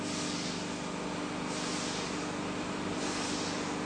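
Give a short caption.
Injection moulding machine for wax running.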